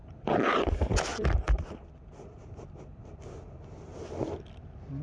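Rustling and knocking of a phone being handled against clothing, with a few sharp clicks, loudest from about half a second to two seconds in; fainter rustles and ticks follow.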